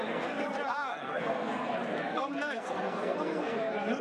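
Party crowd chatter: many people talking at once in a large room, a steady hubbub of overlapping voices.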